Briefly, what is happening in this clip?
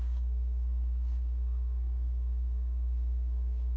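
A steady low hum, with a few faint clicks and short scrapes of a spoon digging into a tub of Together vanilla ice cream and quiet eating sounds.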